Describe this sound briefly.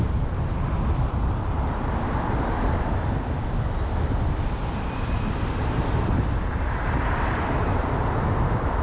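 An emergency vehicle siren wailing.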